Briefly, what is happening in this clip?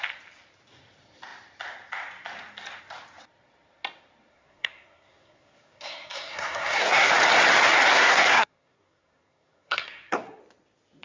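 Snooker balls clicking sharply, cue tip on cue ball and ball on ball, a handful of separate knocks spread through.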